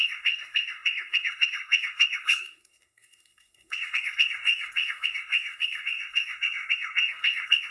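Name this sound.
cockatiel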